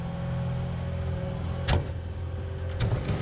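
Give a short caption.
Caterpillar 259 compact track loader running and working, its diesel engine steady under load, with a handful of sharp clanks scattered through.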